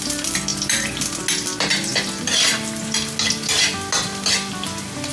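Garlic slices sizzling in hot chicken fat in a wok while a metal ladle stirs them, scraping and knocking against the pan at irregular moments.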